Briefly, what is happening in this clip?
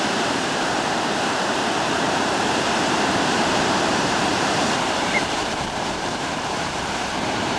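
Ocean surf breaking and white water washing around the shallows, a steady loud rushing wash of waves.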